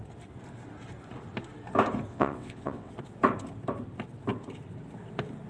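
A series of about nine short, sharp knocks, irregularly spaced, starting about one and a half seconds in.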